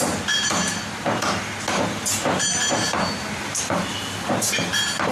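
Butcher's cleaver chopping through meat and bone in rapid, repeated blows, about two a second. Many blows have a short metallic ring.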